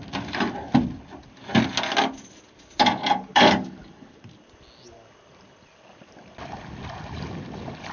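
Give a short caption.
Boat motor running steadily under way, with wind and water rush.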